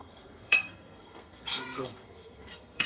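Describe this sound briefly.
Metal grass-sickle blades clinking against one another as a bundle of them is handled and sorted.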